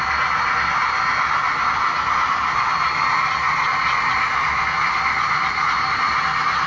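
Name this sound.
model train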